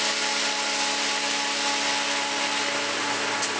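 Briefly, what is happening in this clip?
A forage harvester chopping whole-crop silage and a Fendt tractor pulling a silage trailer alongside it, their engines running steadily under load with a broad hiss over several steady engine tones.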